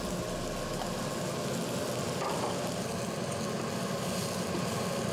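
Bacon and baby bella mushrooms sizzling in a hot frying pan as they are tossed with tongs, over a steady fan hum.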